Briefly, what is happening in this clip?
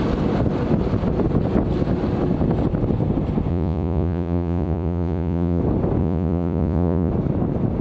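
Wind noise on the microphone over the steady drone of a motor cruiser's engine and the rush of water past the hull, with the boat under way at sea.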